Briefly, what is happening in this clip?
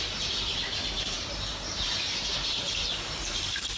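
Water running from a tap, splashing as feet are washed under it.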